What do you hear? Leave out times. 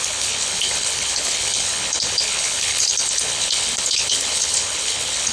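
Pakora batter deep-frying in hot oil in a karahi.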